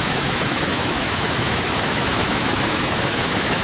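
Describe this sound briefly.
Water rushing steadily: a small cascade pouring over boulders into a rock pool, a loud, even splashing rush with a strong hiss.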